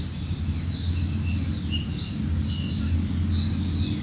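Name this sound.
bird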